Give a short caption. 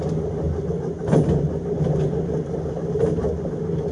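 Electric tram running along its narrow-gauge track: a steady hum from the motors and gearing over the rumble of wheels on rails.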